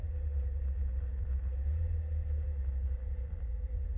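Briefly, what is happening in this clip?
Engine and road noise inside a small old car's cabin while it is driven: a loud, steady low rumble with a faint steady hum.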